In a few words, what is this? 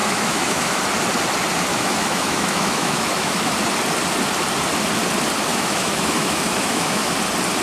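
stream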